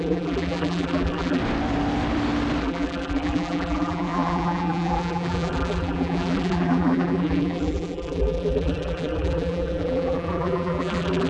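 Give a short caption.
Superbike engine running hard at speed, its pitch rising and falling with the throttle, over a thick rush of wind noise.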